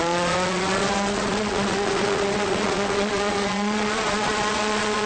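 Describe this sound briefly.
Rotax Max 125cc single-cylinder two-stroke kart engine at racing speed, heard from the driver's helmet. Its pitch climbs and drops several times as it accelerates and slows for corners, over a steady hiss.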